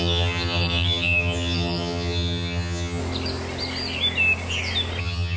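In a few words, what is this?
background music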